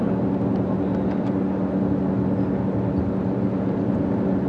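A steady low mechanical drone that holds an even pitch and level throughout.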